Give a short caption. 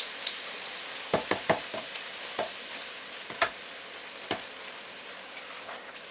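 Chola poori deep-frying in hot oil in a kadai: a steady sizzle.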